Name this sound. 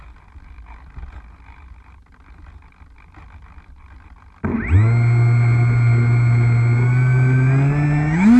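model airplane motor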